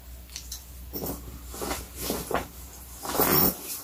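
Soft rustling of cloth being folded and pushed into a duffel bag, in a few short bouts, loudest near the end.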